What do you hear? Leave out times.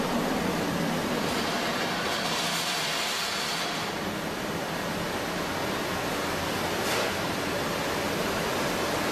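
Steady loud rushing noise of a running cook-quench-chill machine for pasta, with a faint low hum underneath.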